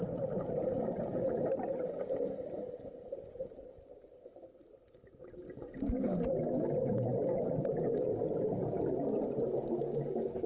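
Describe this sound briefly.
Scuba regulator exhalation heard underwater.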